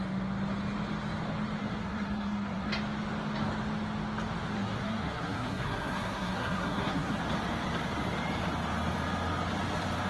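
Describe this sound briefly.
Diesel engines of a Caterpillar 621B wheel tractor-scraper and a crawler dozer running steadily under load as the dozer push-loads the scraper.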